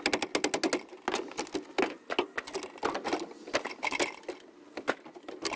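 Wooden shipping crate being pulled apart by hand: runs of rapid cracking and creaking clicks as the slats and their fasteners give way.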